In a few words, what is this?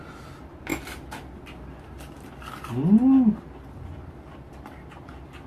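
dog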